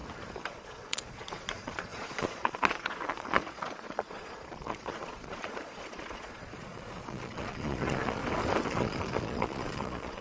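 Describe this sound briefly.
Mountain bike rolling fast downhill on a dirt trail strewn with dry leaves.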